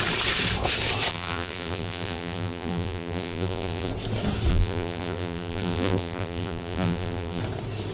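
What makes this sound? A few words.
plastic wrap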